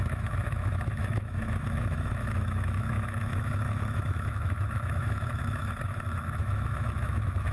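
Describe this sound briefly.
Racing kart's Honda GX160 single-cylinder four-stroke engine running hard at race speed, heard onboard. The level holds steady.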